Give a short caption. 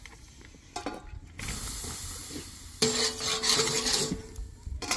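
Scattered clinks and knocks of pots, dishes and utensils as food is prepared.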